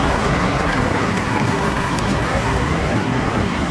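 Steady city street traffic noise: cars and a bus passing on a busy avenue, an even wash of road sound.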